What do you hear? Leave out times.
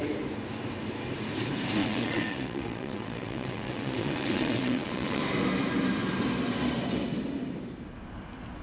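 SNCF TGV 2N2 Euroduplex double-deck high-speed electric train pulling out of the station and passing right alongside, its wheels and running gear rumbling and clattering on the rails.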